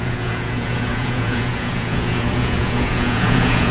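Steady machinery hum heard inside an overhead crane's cab, a low electrical drone under an even hiss that grows a little louder toward the end.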